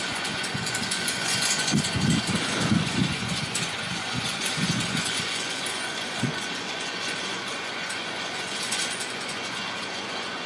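Wind blowing hard, with uneven low rumbles of gusts on the microphone over a steady rushing hiss. The gusting eases about halfway through.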